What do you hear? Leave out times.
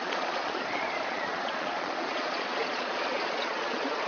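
Shallow river rushing and gurgling over stones in a riffle, a steady, even sound.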